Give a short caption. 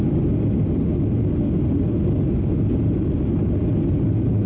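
Cabin noise of a Boeing 737-700 on its takeoff roll and initial climb: the CFM56-7B engines at takeoff thrust over heavy runway rumble, heard from a window seat over the wing.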